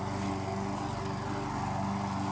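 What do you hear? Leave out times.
Troy-Bilt push lawn mower's single-cylinder gas engine running steadily at a constant pitch while cutting tall grass, heard close up from the mower's handle.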